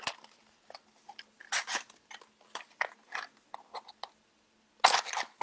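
A box of matches handled, with small scratchy clicks and rustles as it is opened and a match taken out, then a wooden match struck on the side of the box about five seconds in, flaring with a loud scratchy hiss.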